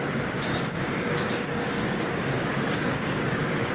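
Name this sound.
bird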